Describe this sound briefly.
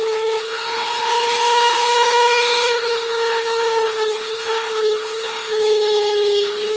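Dremel rotary tool whining steadily as it carves wood-grain lines into a foam-mat shield, its pitch wavering slightly with the load.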